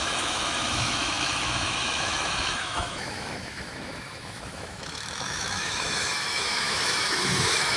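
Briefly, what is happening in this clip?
Kubota M6040SU tractor's diesel engine working under load as its front blade pushes dirt, the engine note swelling and easing several times as the load changes.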